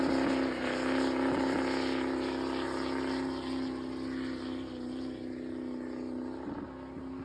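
Car engine revved hard and held at a steady high pitch during a burnout, over a hiss of spinning tyres. It starts abruptly a moment in.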